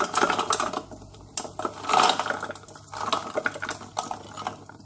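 Frozen cherries pushed by hand off a plate, clattering into a stainless steel food-processor mixing bowl. They land as quick runs of hard little clicks, in several bursts.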